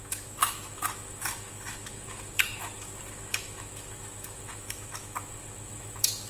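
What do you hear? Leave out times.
A person eating by hand, close to the microphone.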